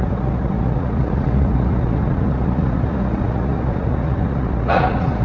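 Steady low rumble of a car ferry docking, its engines and vehicles running, with a short hiss-like burst of noise about five seconds in.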